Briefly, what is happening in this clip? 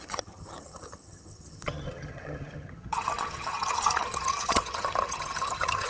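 Brewed coffee poured from a camp pot through its French-press lid into a stainless steel mug.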